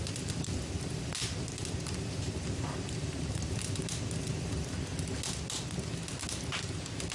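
Wood fire in a brick fireplace crackling, with irregular sharp pops over a low steady rumble; the loudest pop comes about a second in.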